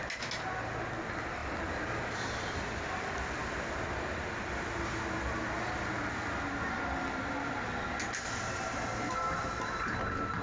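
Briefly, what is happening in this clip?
Osaka Metro 2500 series subway train standing at an underground platform: a steady low hum and noise from the train.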